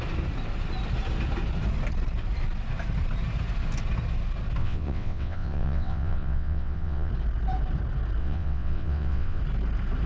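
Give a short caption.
Eicher Terra 16 tipper truck's diesel engine running with a steady low rumble while driving on a rough dirt road, heard from inside the cab, with scattered knocks and rattles from the bumpy track.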